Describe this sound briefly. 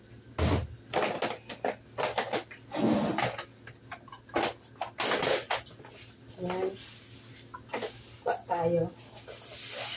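Kitchen handling sounds: a string of sharp knocks and clunks as a glass bowl is brought down from a cupboard and set on the counter.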